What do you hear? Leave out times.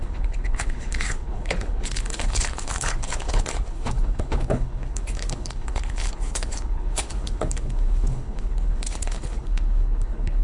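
Crinkling and tearing of a small, shiny purple plastic blind-bag wrapper as it is handled and pulled open by hand: a run of irregular crackles throughout.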